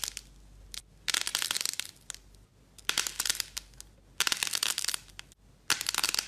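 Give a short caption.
Crunchy clay balls with a black shell and soft coloured filling being squeezed and cracked open by hand.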